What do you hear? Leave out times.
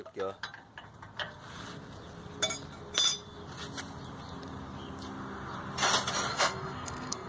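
Metal clinks of an open-end wrench on an oil plug of a Scania 114 truck's drivetrain housing.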